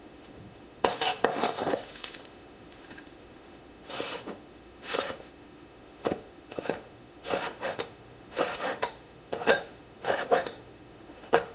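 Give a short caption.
Chef's knife chopping green onions and wood ear mushrooms on a plastic cutting board.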